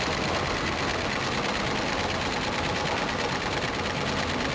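Richrui multi-head computerized embroidery machine stitching: the needle heads clatter in a fast, even rhythm.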